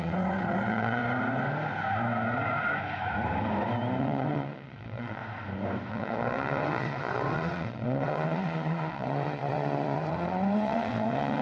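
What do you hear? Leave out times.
BMW E30 M3's four-cylinder engine revving hard, its pitch rising and falling again and again as the car is thrown around a tight slalom course, with tyres squealing at times.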